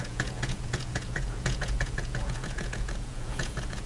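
Small flat paintbrush dabbing and scrubbing paint onto the painting surface, a quick run of soft taps several a second.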